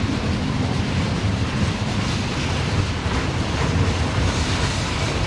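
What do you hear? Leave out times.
Freight train of tank cars rolling past at a level crossing: a steady rumble with the clickety-clack of steel wheels over the rail joints.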